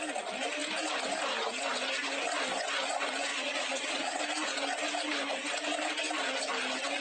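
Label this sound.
immersion blender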